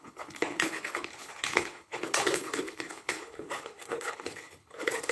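Snap-off craft knife sawing through a thin plastic soda bottle: the plastic crackles and crinkles in a fast, irregular run of clicks, pausing briefly twice.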